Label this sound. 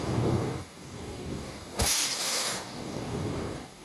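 carpet cleaner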